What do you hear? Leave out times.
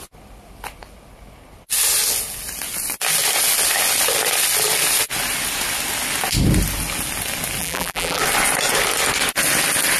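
Seafood frying in a hot electric griddle pan.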